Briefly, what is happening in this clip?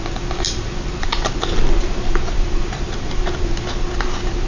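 Fingers picking at and peeling apart a thick cardboard rip card (Upper Deck Ice 'Frozen in Ice') along its perforations.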